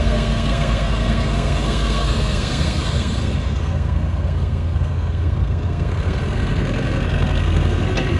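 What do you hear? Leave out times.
Small bulldozer's diesel engine running steadily under load as it pushes soil.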